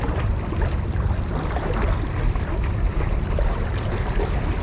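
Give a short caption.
Small sea waves washing and trickling among shoreline rocks: a steady, even wash of water with fine crackling.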